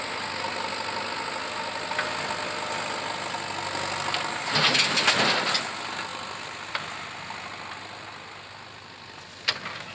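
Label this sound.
backhoe loader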